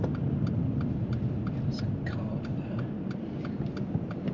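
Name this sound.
turn signal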